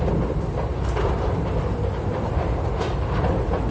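A large paint-factory fire burning: a steady low rumble with a few sharp crackles and pops scattered through it.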